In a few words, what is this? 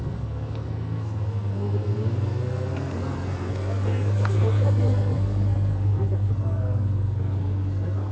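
car engine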